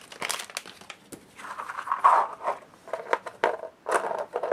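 Packaging crinkling and rustling in irregular bursts while small craft flowers are handled, with a few light clicks.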